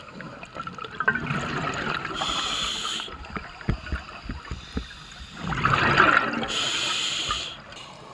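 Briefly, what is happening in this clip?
Scuba diver breathing through a regulator underwater.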